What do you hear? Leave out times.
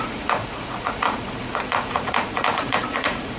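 Marker pen writing on a plastic enclosure lid: a run of short taps and small scratching clicks as the letters go down.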